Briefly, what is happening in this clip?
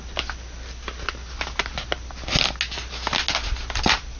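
Packaging crinkling and crackling as a flat green package is handled and laid down on a table.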